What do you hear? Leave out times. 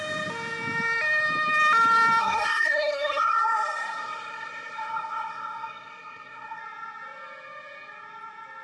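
German two-tone emergency sirens (Martinshorn) of an ambulance and an emergency doctor's car stepping between a high and a low note, out of step with each other.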